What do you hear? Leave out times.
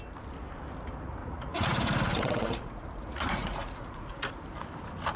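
Suzuki MR50's 50cc two-stroke single being kick-started.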